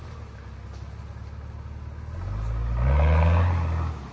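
Off-road 4x4 engine revving up hard while stuck in deep mud: the revs climb to a peak about three seconds in, with the wheels churning, then fall away near the end. It is struggling for traction on a track where the vehicles had to be winched out.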